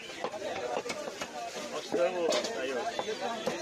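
Heavy cleaver chopping pangas catfish on a wooden stump chopping block: a series of sharp chops, roughly one or two a second, with voices talking in the background.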